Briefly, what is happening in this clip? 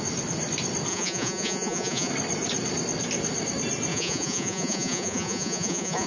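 Crickets chirring in a steady, high, fast-pulsing trill, with scattered small clicks from eating and chewing.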